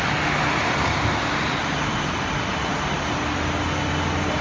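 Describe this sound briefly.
Streetcar pulling into a stop, its electric drive and wheels making a steady hum with a few held tones over street traffic.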